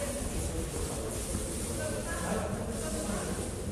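Indistinct talk of several people echoing in a large sports hall, over a steady hiss.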